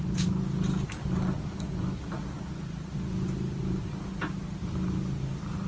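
Domestic longhaired cat purring quietly, the rumble swelling and easing in a slow rhythm about once a second, with a few faint light clicks.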